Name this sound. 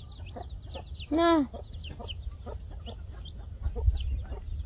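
chick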